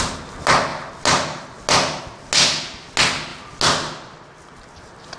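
A ball of stiff wheat-flour dough slammed by hand onto a kitchen countertop, seven sharp slaps about every 0.6 s, each trailing off briefly, then quiet. The dough is being beaten to make it soft.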